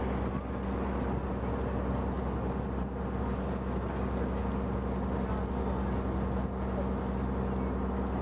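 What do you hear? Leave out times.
Engine of a river boat running steadily underway: a constant drone with steady low hums that neither rises nor falls.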